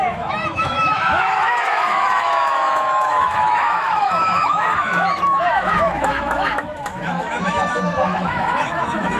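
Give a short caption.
Crowd of spectators shouting and chattering, many voices overlapping.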